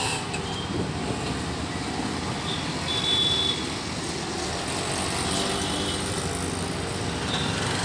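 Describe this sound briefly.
Riding in an auto-rickshaw through busy town traffic: the rickshaw's engine runs steadily under the noise of passing scooters and motorcycles. Vehicle horns toot again and again.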